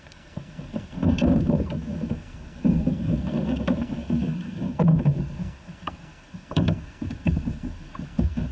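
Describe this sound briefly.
Irregular knocks, thumps and rustling as a landing net, fish grip and a freshly caught fluke are handled against a plastic kayak.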